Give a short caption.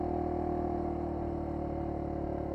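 1998 Honda XR250R's single-cylinder four-stroke engine running under way at a steady pitch.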